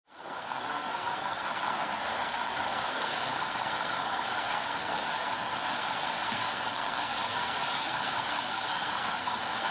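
Steady rush of a water jet from the roof monitor of a Tatra 815 TLF32 fire engine, with the truck's engine running to drive the fire pump. It fades in a moment after the start and then holds level.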